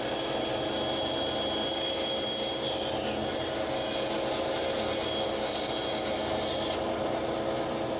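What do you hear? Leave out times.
Bandsaw running with its blade cutting through a wooden board.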